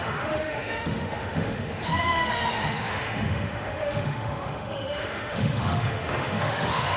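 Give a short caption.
Basketball being dribbled and bounced on a gym's hardwood court, with indistinct voices of players and spectators echoing in the large hall.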